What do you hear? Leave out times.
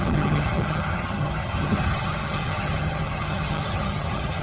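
Sonalika tractor's diesel engine running steadily as it drives a PTO rotary mulcher through dry sugarcane trash.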